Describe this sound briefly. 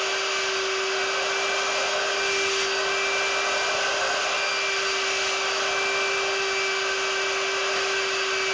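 Carpet-cleaning extraction machine's vacuum running steadily with a constant whine, as the extraction wand is drawn across wet carpet.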